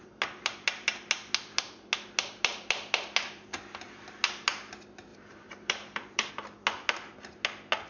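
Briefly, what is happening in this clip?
A knife chopping quickly through pie-crust dough against the rim of a metal pie tin, trimming the edge.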